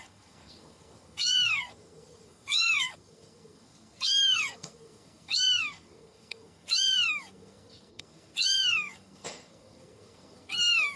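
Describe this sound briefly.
A kitten meowing over and over for its mother.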